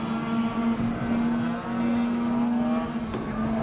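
Several tuned 50cc two-stroke racing scooters running around a circuit. One engine note holds steady throughout, while others rise in pitch as riders accelerate out of the bends, about halfway through and again at the end.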